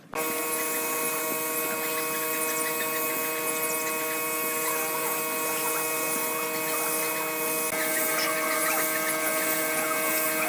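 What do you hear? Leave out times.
A few light wooden knocks and clicks as a wooden stand is set on a plywood worktop.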